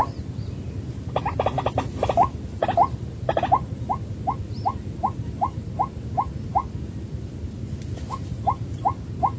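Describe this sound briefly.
White-breasted waterhen calling.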